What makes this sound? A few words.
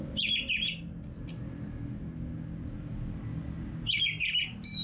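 thrush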